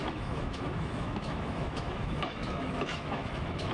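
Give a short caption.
GWR 6400 pannier tank No. 6412 and its auto coaches rolling slowly past, a steady rumble of the train running in. The wheels click over the rail joints.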